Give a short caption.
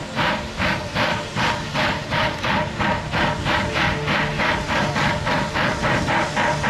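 TKt48 steam tank locomotive starting away.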